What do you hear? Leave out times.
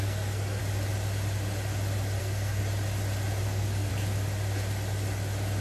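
A steady low hum, the loudest thing throughout, with a pot of water at a rolling boil bubbling beneath it as water spinach blanches.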